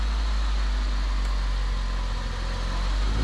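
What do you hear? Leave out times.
Car engine idling steadily while it warms up.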